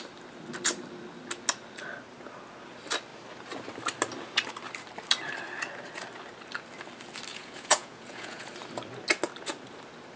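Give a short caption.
Close-miked eating: chewing curry meat with irregular sharp wet mouth clicks and lip smacks.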